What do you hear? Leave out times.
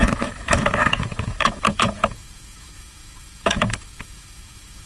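Water splashing and lapping at the surface as a spearfisher swims, heard from right at the waterline.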